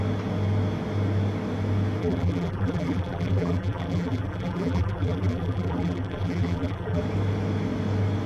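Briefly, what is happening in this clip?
Steady low machine hum, pulsing slowly and evenly, with a few fainter steady tones above it, typical of kitchen equipment or ventilation.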